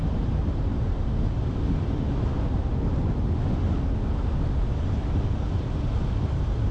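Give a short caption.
Steady wind and road noise from a moving car, heavy at the low end, with wind buffeting the microphone.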